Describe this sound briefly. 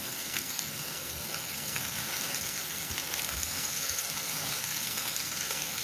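Whole fish and ginger slices sizzling and crackling in hot oil in a non-stick frying pan, being half-fried before going into a soup.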